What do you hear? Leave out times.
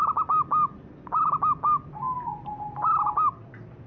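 Zebra dove (perkutut) cooing.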